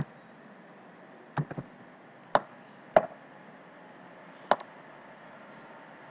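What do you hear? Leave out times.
A few sharp, irregularly spaced clicks of computer keys and a mouse button as numbers are typed into a spreadsheet and a cell is dragged, over a low steady hiss.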